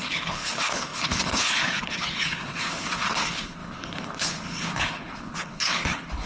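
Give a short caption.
Pages of a large softcover book being turned by hand.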